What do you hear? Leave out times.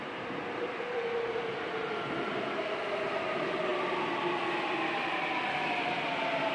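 Busan Metro Line 2 subway train pulling into an underground station.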